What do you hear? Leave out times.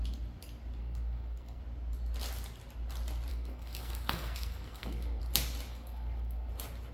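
Cardboard boxes, boxed album sets and plastic bubble-wrap packing being handled: irregular rustling, scraping and sharp knocks as items are lifted and shifted, over a steady low hum.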